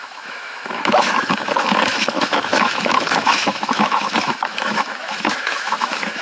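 Footsteps crunching over twigs, dry needles and undergrowth on a forest floor, with brush rustling against clothing and gear, starting about half a second in.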